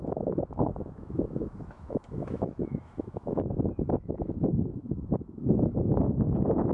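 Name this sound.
wind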